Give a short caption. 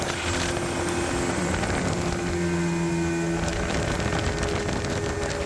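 Yamaha outboard motor running steadily at towing speed, with wind buffeting the microphone and the wake rushing behind the boat.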